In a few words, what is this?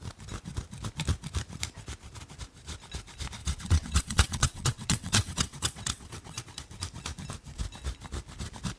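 cheese grater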